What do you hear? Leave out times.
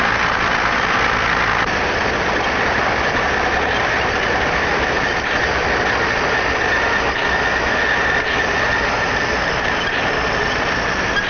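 Heavy machinery at a refuse dump, a crawler bulldozer pushing garbage and a garbage truck tipping its load, running steadily: a dense mechanical noise with a steady high whine through it.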